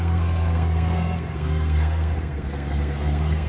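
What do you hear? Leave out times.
Toyota Land Cruiser BJ40's diesel engine running steadily at low revs as it crawls up a dirt track, slowly fading as it pulls away.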